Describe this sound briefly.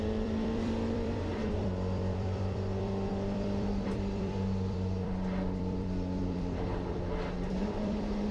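Mk1 Ford Escort race car's engine at racing speed, heard from inside the stripped cabin.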